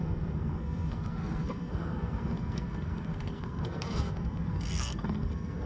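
A steady low mechanical rattle runs throughout. About four and five seconds in there are two short hissing bursts, as the baited line is dropped from a spinning reel.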